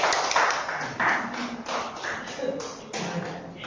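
A table-tennis ball bouncing over and over: a run of light, quick taps, about five a second, slowly fading.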